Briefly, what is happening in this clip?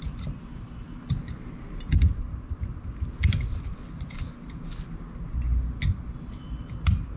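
Irregular small metallic clicks, scrapes and taps, with a few louder knocks, as a flat tool pries and presses the small clutch springs of a 1970 Honda CT90 clutch into their grooves in the clutch housing.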